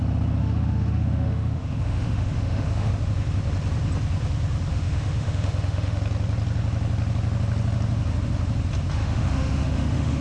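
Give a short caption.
Harley-Davidson big-twin V-twin engine running under way on a gravel road, with a steady, loud low exhaust note.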